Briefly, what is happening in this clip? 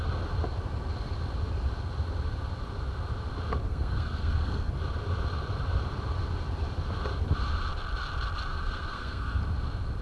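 Wind noise from the airflow of a paraglider in flight buffeting the camera microphone: a steady low rumble with a hiss above it.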